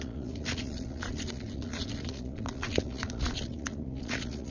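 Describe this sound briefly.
Rigid plastic card holders clicking and scraping against each other as a stack of trading cards is flipped through by hand: many small irregular clicks over a steady low hum.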